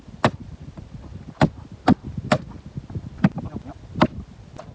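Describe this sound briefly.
Axe chopping into a jarrah stump, splitting off firewood.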